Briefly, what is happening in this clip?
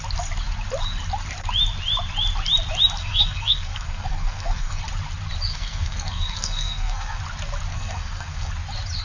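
A shallow brook babbling steadily over stones.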